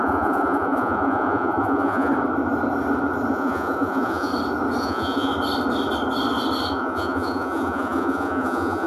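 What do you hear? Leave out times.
Bochum tram running steadily through a tunnel, heard from inside its cab.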